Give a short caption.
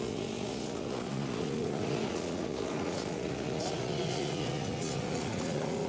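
Several dirt-track racing motorcycles running through a corner one after another, their engines overlapping, the pitch dropping and climbing again as each rider comes off and back on the throttle.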